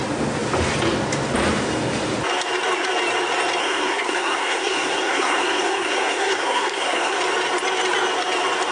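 A single sharp metallic clack about a second in, then, from about two seconds in, a stand mixer's motor running steadily as its dough hook kneads a stiff bread dough.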